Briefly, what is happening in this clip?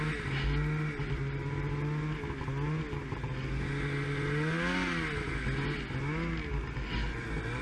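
Snowmobile engine running, its pitch rising and falling again and again with the throttle.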